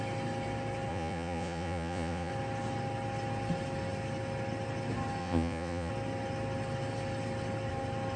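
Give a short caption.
Hyd-Mech H16A horizontal band saw running in its automatic cycle as its hydraulic vise shuttles a new bar forward: a steady machine hum with two constant whining tones.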